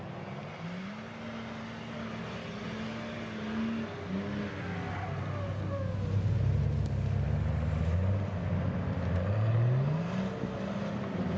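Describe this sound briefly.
Off-road 4x4 SUV engine working hard in low range over a leaf-covered slope, revving up and easing off several times.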